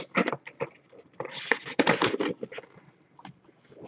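Clear plastic wrapping from a trading-card box being crumpled and handled: irregular crinkling and rustling with small clicks, busiest about two seconds in.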